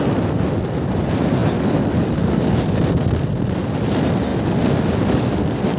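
Steady wind buffeting the microphone, a dense rumbling noise with no distinct events.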